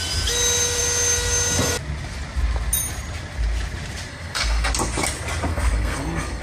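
Cordless power drill running in one steady whine for about two seconds, then knocks and clatter as body panel parts are handled and fitted.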